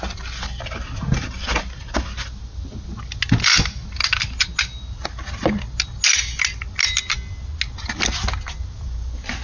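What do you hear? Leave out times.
Work noises of tools and metal parts being handled: scattered clicks, knocks and scrapes.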